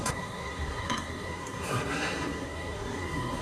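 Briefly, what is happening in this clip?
Cab noise of a locomotive running along the track.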